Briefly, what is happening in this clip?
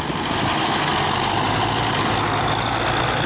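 Diesel engines of Belarus tractors running at work.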